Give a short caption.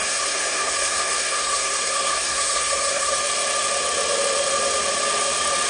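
King Canada 7x12 mini metal lathe running steadily with a high motor whine while a 5/16 in drill bit in the tailstock chuck bores through a Delrin plastic workpiece.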